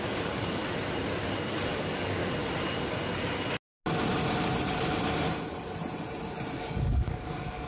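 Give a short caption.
Cage-type cable laying-up machine running, its rotating bobbin cage making a steady, dense mechanical noise with a faint steady whine.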